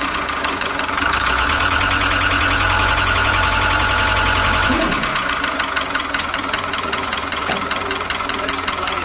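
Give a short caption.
Caterpillar D3 crawler dozer's diesel engine running while it is driven up ramps onto a trailer.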